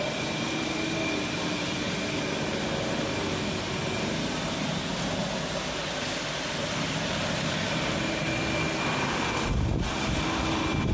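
Straight knife grinder running with a steady mechanical hum and a faint high whine that fades out and comes back. About nine and a half seconds in, low gusty buffeting on the microphone starts and comes louder than the machine.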